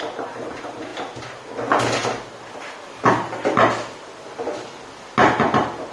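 Foosball ball being struck by the plastic player figures and knocking about a Fireball foosball table, with the rods clacking: a string of sharp, unevenly spaced knocks.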